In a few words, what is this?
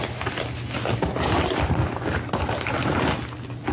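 plastic packaging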